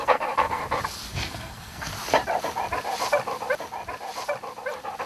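English Pointer dog panting rapidly through an open mouth, fast and even at first, then more irregular.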